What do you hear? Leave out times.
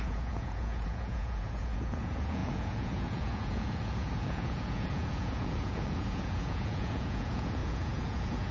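Thames Clipper river-bus under way: steady engine and water noise.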